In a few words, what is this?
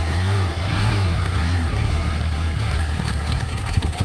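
motorcycle engine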